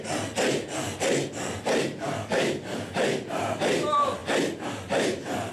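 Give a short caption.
A circle of men performing a Sufi hadra, chanting the dhikr together in a fast, even rhythm.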